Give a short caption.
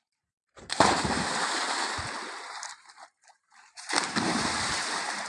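People splashing in a swimming pool.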